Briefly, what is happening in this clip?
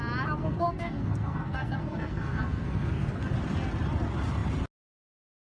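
Roadside traffic noise, a steady low rumble with people's voices now and then.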